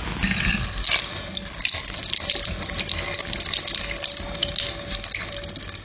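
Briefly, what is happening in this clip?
Tap water running and splashing into a stainless steel bowl as raw chicken pieces are rubbed and rinsed by hand.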